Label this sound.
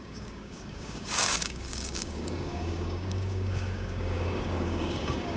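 curb stop key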